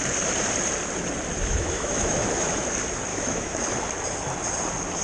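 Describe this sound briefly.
Sea waves washing and lapping against the rocks of a jetty, a steady rushing of water with no distinct breaks.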